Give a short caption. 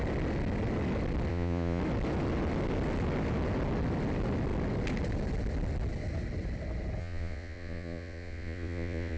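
Kart engine running hard, heard from the kart's onboard camera, its pitch rising and falling with the throttle through the corners over a heavy rush of wind and road noise.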